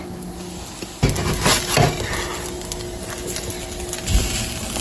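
Spatula scraping and knocking against a frying pan as an egg sandwich is handled in it, with one sharp clack about two seconds in and a softer knock near the end.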